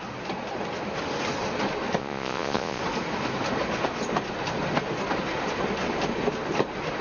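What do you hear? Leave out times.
Wheels of a narrow-gauge goods wagon rolling downhill on the rails, heard close up from beneath the wagon: a steady rumble with rapid, irregular clicks and knocks from wheels and rail joints.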